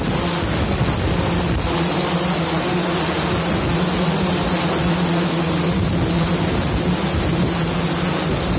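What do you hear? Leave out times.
A drone's motors and propellers running steadily in flight, recorded from on board: a loud, even hum with a high whine and wind noise on the microphone.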